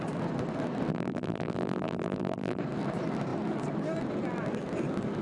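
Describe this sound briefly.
San Francisco cable car running along its track, a steady rolling rumble and rattle heard from the running board, with passengers' voices throughout.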